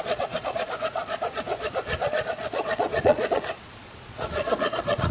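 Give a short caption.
Hand saw cutting through a wooden pole with fast back-and-forth strokes, in four bouts separated by short pauses, the last one brief.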